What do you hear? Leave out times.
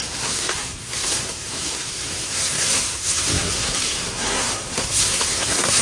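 Plastic trash bags rustling and crinkling as they are handled and pulled open, with scattered crackles.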